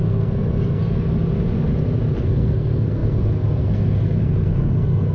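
Side-by-side UTV engine running steadily under way, with wind and ground noise and a few faint ticks and rattles.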